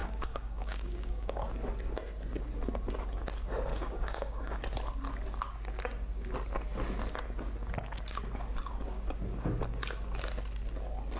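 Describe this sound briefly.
Close-miked biting and chewing of a flaky sesame-topped pastry: the crust crunches and crackles in a dense run of small clicks, bite after bite.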